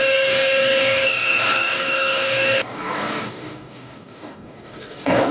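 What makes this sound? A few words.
table saw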